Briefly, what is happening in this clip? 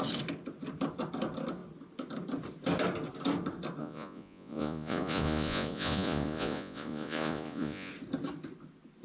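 Hand-work on the wiring at an air handler's sequencer: needle-nose pliers and wire connectors being handled, giving irregular clicks, taps and rustling with a few sharper knocks.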